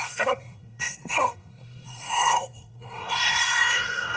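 Baby fussing: a few short, whiny cries with sliding pitch, then one long, steady cry held for over a second that drops in pitch as it ends.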